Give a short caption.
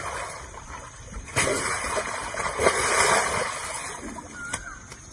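Elephants wallowing in wet mud: irregular squelching and splashing as they rub and push against a soft mud bank.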